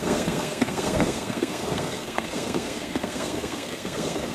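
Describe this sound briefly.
Aerosol can of chain lube spraying in a steady hiss onto a motorcycle's O-ring drive chain as the chain is turned through a revolution, with faint clicks from the chain links.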